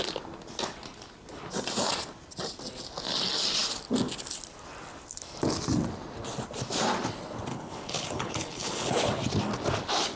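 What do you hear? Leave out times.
White foam packing sheets and blocks being handled and pulled out of a cardboard box: irregular rustling and scraping of foam against foam and cardboard, with a few sharper, louder scrapes.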